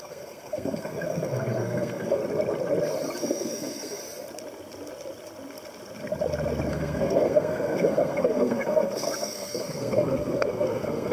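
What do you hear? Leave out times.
Scuba diver breathing through a regulator, heard underwater.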